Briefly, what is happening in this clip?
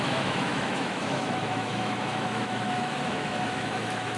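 A road vehicle goes by.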